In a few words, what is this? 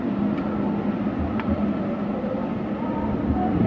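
jet engine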